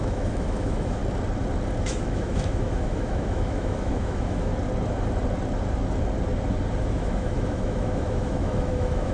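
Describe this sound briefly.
Steady rumble of a heritage railway train.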